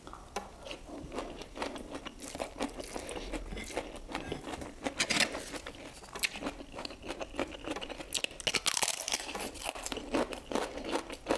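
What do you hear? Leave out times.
Close-miked eating sounds: wet chewing and lip smacks of rice mixed with paneer gravy eaten by hand.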